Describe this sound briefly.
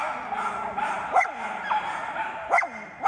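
A dog barking in short, sharp single barks, about six of them, in the first three-quarters, over a steady high whine.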